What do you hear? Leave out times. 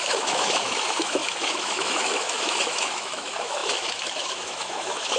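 Sea water washing and splashing steadily among the rocks and boulders of a rocky Black Sea shore, a constant rushing wash that swells and eases a little without a clear rhythm.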